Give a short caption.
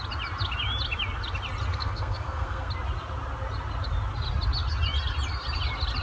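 Songbirds chirping and singing in a morning chorus, many short overlapping calls, over a steady low rumble.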